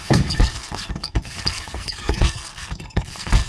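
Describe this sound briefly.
Foley clicking and rattling for a doll's small toy tricycle rolling.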